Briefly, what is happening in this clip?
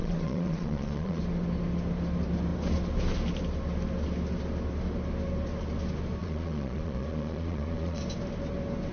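Bus engine running steadily at cruising speed with road noise, heard from inside the cabin.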